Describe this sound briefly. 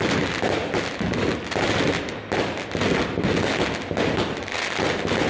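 Aerial fireworks bursting in rapid succession.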